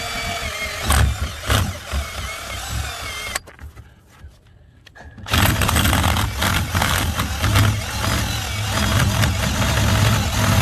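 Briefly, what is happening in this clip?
Cordless drill spinning a rubber decal-eraser wheel against a truck's painted body panel to strip pinstriping.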